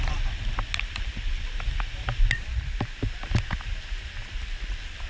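Movement and handling noise: a low rumble with scattered sharp clicks, the two loudest about a second apart near the start and middle.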